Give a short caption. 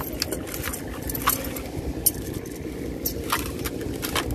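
A small fishing boat's engine running steadily, with frequent sharp clicks, knocks and scrapes from handling on board.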